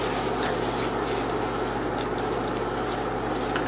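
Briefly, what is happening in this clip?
A litter of five-and-a-half-week-old puppies scuffling through wood shavings and pawing at a wooden pen wall: scattered rustles, scratches and small clicks over a steady background hum.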